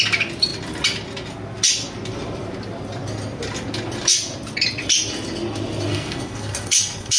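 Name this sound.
budgerigar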